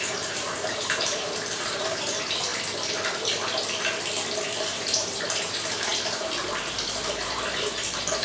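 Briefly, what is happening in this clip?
Small water fountain splashing and trickling into a shallow pond: steady running water with many small drips and splashes.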